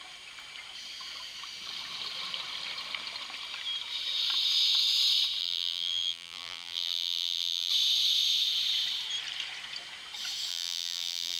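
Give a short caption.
Scuba diver breathing through a regulator underwater.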